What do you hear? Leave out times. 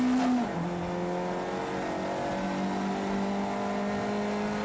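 Race car engine heard from inside the cabin at full throttle.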